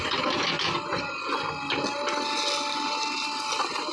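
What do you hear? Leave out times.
JCB 3DX backhoe loader digging.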